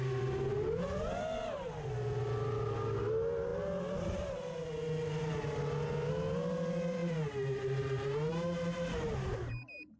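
Four RaceDayQuads 2205 2450kv brushless motors and propellers of a small FPV quadcopter whining in flight, the pitch rising and falling with the throttle. The sound cuts off suddenly near the end as the quad touches down in the grass.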